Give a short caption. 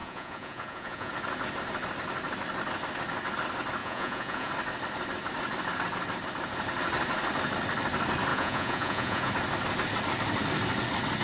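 Heavy workshop machinery running.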